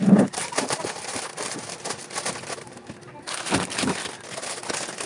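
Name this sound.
plastic packaging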